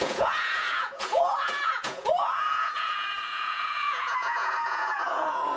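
A boy screaming in a rage, with several sharp knocks of a computer keyboard slammed against the desk in the first two seconds. After that comes one long, drawn-out scream that rises and then slowly sags.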